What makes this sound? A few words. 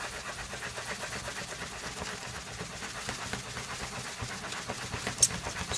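shaken tray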